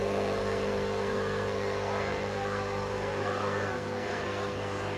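Aquarium pump humming steadily, a low electric hum with overtones.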